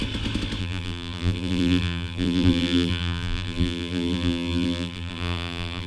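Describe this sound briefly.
KTM 300 two-stroke dirt bike engine revving up and falling back again and again as the throttle is worked, with occasional sharp knocks.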